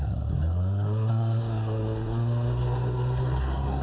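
Engine of a side-by-side utility vehicle running, its pitch rising over about the first second as the vehicle gets moving, then holding steady.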